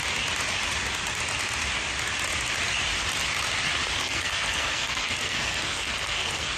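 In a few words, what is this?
model train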